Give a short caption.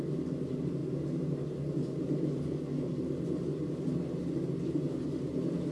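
Steady low hum and rumble of a kitchen fan running.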